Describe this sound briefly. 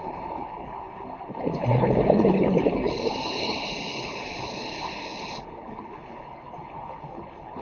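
Scuba diver breathing through a regulator, heard underwater: about five breath cycles, each a hissing, tone-banded draw of air through the regulator and a bubbling rumble of exhaled air.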